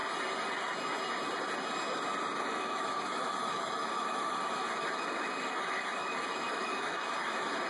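Handheld leaf blower running steadily: a constant rush of air with a faint motor whine.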